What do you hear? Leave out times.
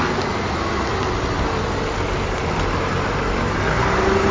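A road vehicle running.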